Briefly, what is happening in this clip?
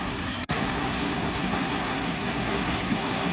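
Waterfalls rushing: a steady, dense noise of falling water splashing into pools.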